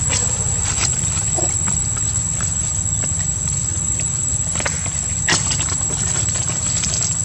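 Outdoor ambience: a steady high-pitched whine over a low rumble like wind on the microphone, with scattered soft clicks and one sharper click about five and a half seconds in.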